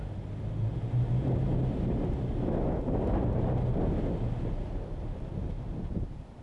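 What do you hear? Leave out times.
Toyota Tacoma's engine running at low revs while the truck crawls over a rocky gravel trail, with the tyres crunching on the stones.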